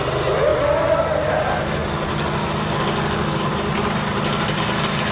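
BIGFOOT monster truck's engine running steadily as the truck rolls along at low speed.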